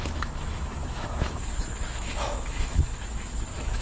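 A mountain bike climbing a steep dirt trail: knobbly Michelin Wild Enduro tyres rolling over the ground under a steady low rumble, with a few sharp knocks from the bike. The rider is breathing hard from the effort.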